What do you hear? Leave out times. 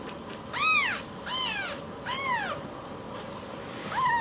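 Very young kitten mewing over and over.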